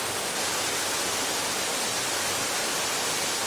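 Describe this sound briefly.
Small waterfall pouring down a rock face into a pool: a steady, even rush of falling and splashing water.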